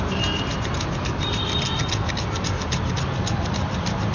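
Flat metal hand grater scraping down a block of cheese in rapid, even strokes, several a second, shredding it onto a dessert cup.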